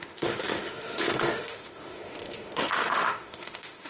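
A yellow plastic Kinder Surprise capsule and the small toy pieces inside it being handled: a few sharp clicks and taps of hard plastic, with a rustle of paper about three seconds in.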